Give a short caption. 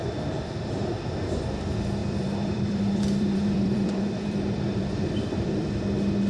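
A BN coastal tram running along the line, heard from inside the car.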